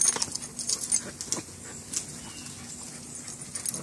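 Two dogs tugging on a rope toy hung from a tree branch: scuffling and rustling, with many short sharp clicks.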